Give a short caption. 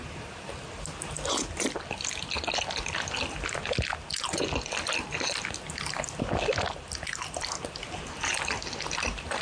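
Close-miked mouth sounds of eating spicy flat rice noodles in a saucy soup: wet chewing and lip smacking in quick, irregular clicks.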